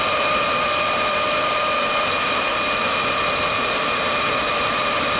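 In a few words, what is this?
metal lathe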